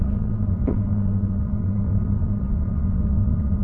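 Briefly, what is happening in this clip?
A steady low electrical hum.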